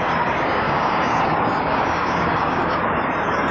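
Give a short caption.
Motor vehicle noise.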